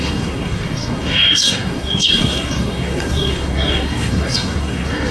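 House sparrows chirping: a few short, high chirps, the two loudest about a second and a half and two seconds in, then several softer ones.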